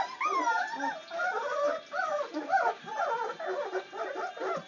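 A litter of three-week-old Bernese Mountain Dog puppies whimpering and whining at once, many short rising-and-falling calls overlapping.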